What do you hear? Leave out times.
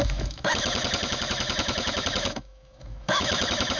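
Airsoft rifle firing two full-auto bursts of rapid, evenly spaced shots.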